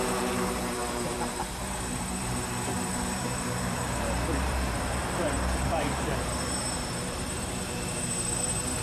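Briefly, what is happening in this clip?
Xaircraft X650 quadcopter's electric motors and propellers buzzing in flight. The pitch wavers as the throttle changes.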